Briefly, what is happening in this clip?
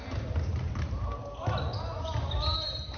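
A basketball being dribbled on a hardwood gym floor, with repeated sharp bounces ringing in the large hall. Voices of players and spectators carry through the gym.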